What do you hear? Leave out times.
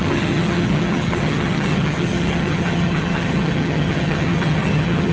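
Freight train of covered hopper cars and tank cars rolling past, steel wheels clicking over the rail joints in a steady clickety-clack.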